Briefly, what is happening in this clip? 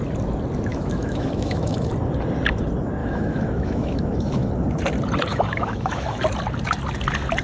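Swamp water sloshing and lapping around a person wading and working a fishing net and scoop net.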